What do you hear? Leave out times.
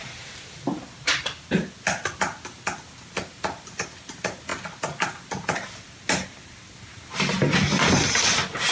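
Typing on a MacBook laptop keyboard: a long run of quick, irregular key clicks.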